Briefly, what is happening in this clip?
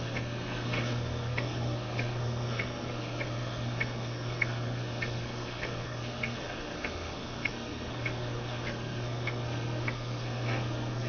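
A steady low hum with faint, fast, regular ticking running through it.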